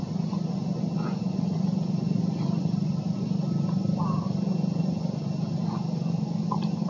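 Steady low rumble of a running engine, with a few faint, brief chirps over it.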